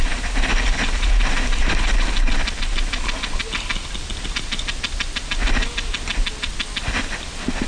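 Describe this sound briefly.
Close rustling and scuffing of plant stems, dry grass and gear against a body-worn camera as the player shifts behind cover, over a low wind rumble on the microphone.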